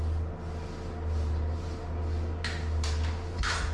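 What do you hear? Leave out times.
Handling noise of small tools and a tube.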